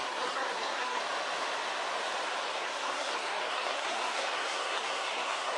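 Waterfall and cascading mountain creek: a steady, even rush of falling water.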